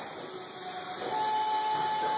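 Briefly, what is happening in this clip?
Steady hissing machinery noise on an injection-moulding factory floor.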